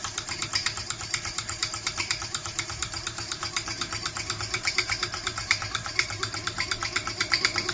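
Mamod Centurion model steam traction engine with a double-acting piston-valve cylinder, running on live steam while driving a belted Blue Thunder generator: a rapid, even chuff of about six exhaust beats a second, the steam exhaust piped up into the chimney. A faint steady hum lies underneath.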